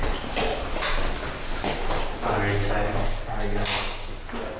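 Footsteps on stairs, with a few sharp steps or knocks, and indistinct male voices.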